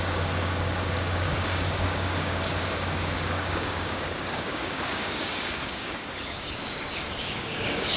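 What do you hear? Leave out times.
Steady low drone of a small cargo boat's engine over the wash of the sea.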